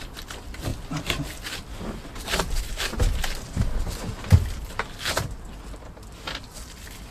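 A few light knocks, taps and rustles as hands work over and press on a new plywood dash panel being test-fitted, with one low thump just before four and a half seconds in.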